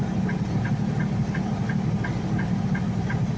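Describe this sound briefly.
Semi truck's diesel engine running steadily under way, heard from inside the cab.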